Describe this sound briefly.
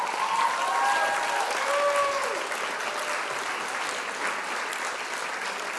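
Applause from a crowd.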